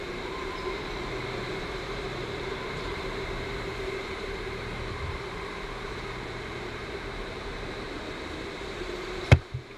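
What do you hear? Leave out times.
Electric go-kart motor whining as it drives.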